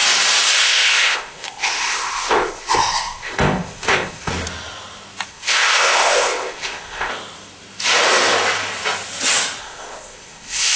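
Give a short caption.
A large latex balloon being blown up by mouth.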